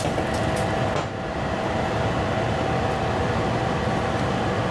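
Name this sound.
frying pan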